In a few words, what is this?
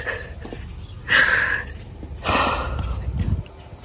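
breathing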